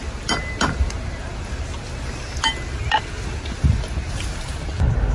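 Four sharp metallic clinks in two pairs, the first of each pair followed by a brief faint ringing tone, over a low background rumble.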